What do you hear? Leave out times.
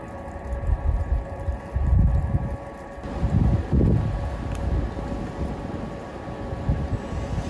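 Outdoor wind gusting over the microphone in uneven low surges, under a faint steady hum.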